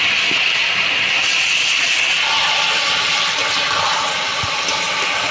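Vegetable curry for a fish chorchori sizzling steadily in the pan as the fried fish pieces are added, with a few light clicks of the utensils.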